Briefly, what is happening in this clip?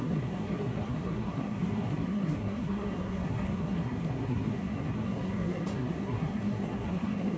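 Steady low rumble inside an Airbus A380's cabin.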